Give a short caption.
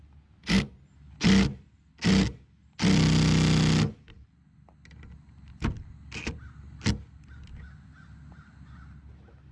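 DeWalt cordless impact driver with a 12 mm socket hammering on a seized rear wiper arm nut.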